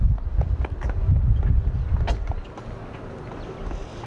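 Wind buffeting the camera microphone, a loud uneven low rumble that eases off a little past halfway, with scattered light clicks.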